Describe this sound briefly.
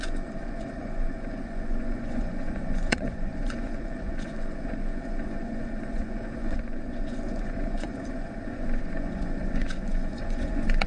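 Mitsubishi Delica's 2.8-litre turbodiesel engine running steadily at low speed, heard from inside the cabin, with scattered short knocks and rattles as the vehicle goes over a rough dirt track.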